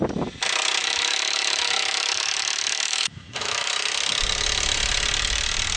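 Cordless drill driving 3-inch screws through a fence panel into a wooden post: one run of about two and a half seconds, a short stop, then a brief second run. About four seconds in, a much louder steady low rumble starts suddenly and dominates.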